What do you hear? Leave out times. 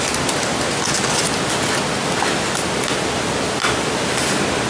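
Tissue foil paper crinkling and creasing under the fingers as it is folded, as scattered faint crackles and clicks over a quiet hiss.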